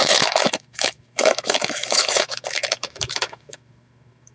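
Foil wrapper of a trading-card pack being torn open and crinkled by hand, in two spells of crackling, the first the loudest, ending about three and a half seconds in.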